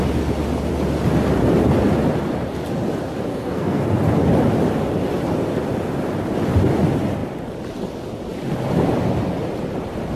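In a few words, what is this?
waves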